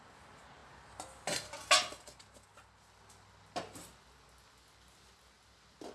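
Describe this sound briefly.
Stainless steel bowl and spatula clanking against a stainless wok as wide rice noodles are tipped in: a string of sharp metal clanks.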